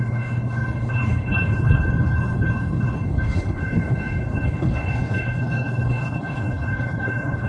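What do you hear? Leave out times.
Railroad grade-crossing warning bell ringing steadily in an even rhythm. Under it is the low, steady rumble of an approaching diesel freight train.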